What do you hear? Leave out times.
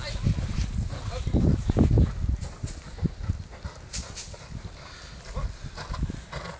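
Horses' hooves thudding on a sand arena as ridden horses canter past.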